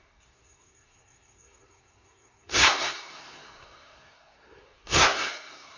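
Two shotgun shots about two and a half seconds apart, each a sharp, loud report with a short fading echo.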